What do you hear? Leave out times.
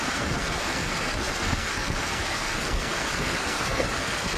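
Cyclone storm: heavy rain and strong gusting wind in a steady, loud roar, the gusts buffeting the microphone with a low rumble.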